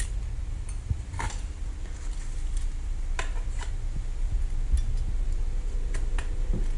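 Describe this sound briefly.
Irregular light clicks and taps of carbon-fibre arm rods and their plastic ball-joint ends being handled and fitted onto a delta robot, over a steady low hum.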